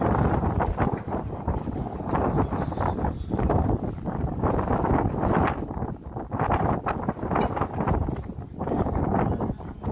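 Sea wind buffeting the microphone in uneven gusts, a rumbling rush that rises and falls throughout.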